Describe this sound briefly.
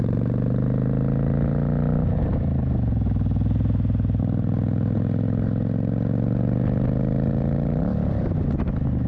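Motorcycle engine accelerating away through the gears.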